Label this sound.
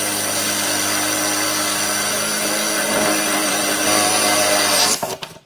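drill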